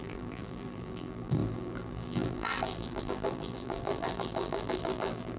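Stainless steel colander of drained green beans clanking against the sink: a knock, then a loud clank about a second later, then a quick run of rattling knocks as it is shaken.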